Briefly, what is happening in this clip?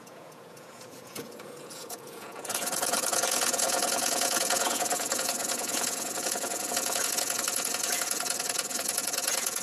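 A steel chisel held in the MPower FastTrack Mk2 sharpener is rubbed back and forth over its sharpening stone, making a steady gritty scraping.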